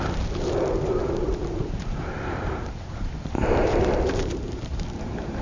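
A man breathing audibly in slow, soft breaths about a second long, with faint small clicks between them.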